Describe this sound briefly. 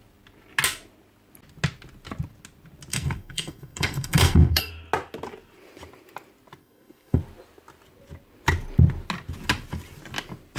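Two screwdrivers prying the cooling fan off the motor armature of a Hilti TE905 demolition hammer.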